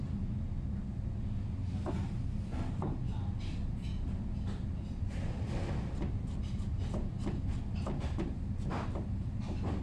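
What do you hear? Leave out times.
Kitchen knife cutting through raw squash and knocking on a cutting board.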